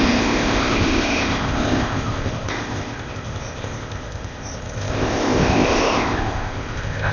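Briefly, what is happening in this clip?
Small gas engine of a power broom revving up and down over and over as its rubber paddle drum sweeps feed along a concrete barn floor.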